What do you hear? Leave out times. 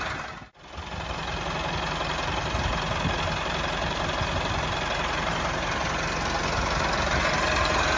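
Tractor engine running steadily.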